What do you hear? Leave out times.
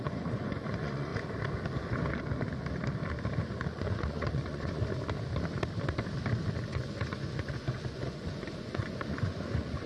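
N gauge model train running along the track, heard from the onboard camera car.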